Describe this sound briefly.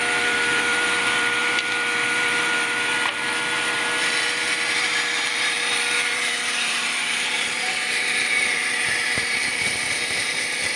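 Band saw running steadily with a constant hum as its blade cuts a curved line through a board.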